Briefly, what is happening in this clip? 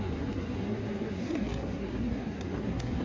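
A metal spoon clicking now and then against a stainless steel rice bowl and a soup bowl, about five light clinks, over a loud steady machine hum with one constant low tone.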